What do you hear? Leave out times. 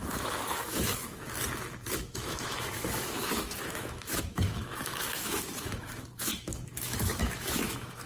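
Glossy slime being squeezed, pressed and folded by hand, making irregular sticky clicks and crackles.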